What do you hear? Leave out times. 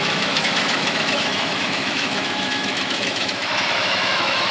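Diesel farm tractor engines running steadily.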